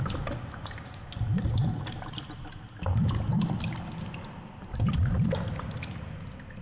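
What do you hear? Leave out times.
Water noise picked up by a camera in the sea: irregular low surges and thuds.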